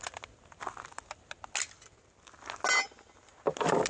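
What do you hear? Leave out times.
Type 3 AK-47 with a milled steel receiver being field-stripped by hand: scattered sharp metal clicks and clacks as its parts are worked loose.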